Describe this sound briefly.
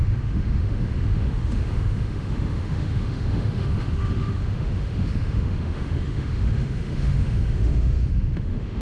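Riding a Honda motorcycle in traffic: steady wind buffeting on the microphone over the bike's engine and tyre rumble.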